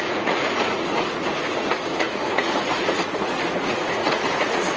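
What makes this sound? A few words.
steam train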